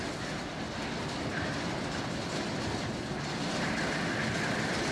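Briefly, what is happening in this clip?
Hailstones falling heavily, a dense steady patter and rattle on the ground and hard surfaces.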